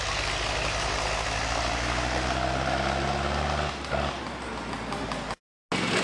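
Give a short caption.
Tractor engines running.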